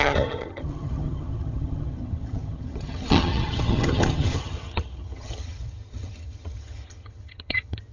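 Car-interior dashcam audio: steady engine and road hum, then a loud, muffled crash of two cars colliding ahead about three and a half seconds in, dying away over the next few seconds. A few sharp clicks follow near the end.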